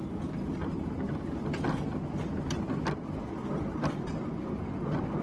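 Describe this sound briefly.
Miniature steam railway train running along the track, heard from the passenger car: a steady rumble of the wheels, with irregular clicks as they pass over the rail joints.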